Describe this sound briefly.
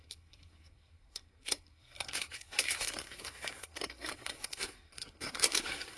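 Plastic protective sleeve around a new laptop being handled: a few sharp clicks and taps as its tape is cut and peeled.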